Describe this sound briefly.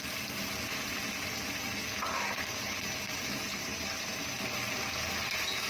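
Onion-tomato masala sizzling in hot oil in a metal pot while a wooden spoon stirs it, with a few light knocks along the way.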